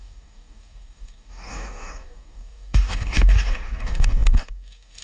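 Rotted wooden floorboards and debris scraping and knocking against a body-worn action camera as the wearer clambers down through a collapsed floor. A short rasp comes about one and a half seconds in, then about a second and a half of loud scraping with sharp knocks.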